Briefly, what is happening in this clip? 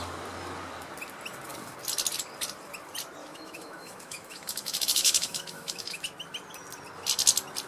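European goldfinches at a seed feeder: repeated short flurries of wing flutter as birds land, squabble and take off, with light twittering calls between them.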